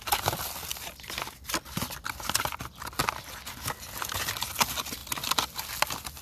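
Small cardboard LED-bulb boxes being handled and opened by hand: irregular crinkling and scraping of thin card with many sharp taps and clicks.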